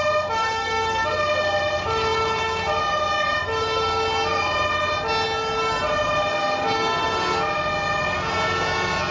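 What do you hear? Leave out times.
Fire engine sirens.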